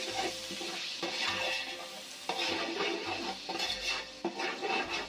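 A spoon stirring and scraping yogurt into hot oil and spice paste in a steel pot, in repeated strokes, with the mixture sizzling.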